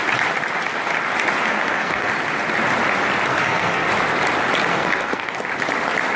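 A large audience applauding, dense and steady, breaking out all at once.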